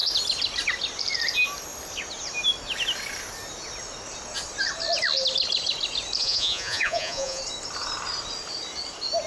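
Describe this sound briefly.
Birds chirping and singing, several calls overlapping.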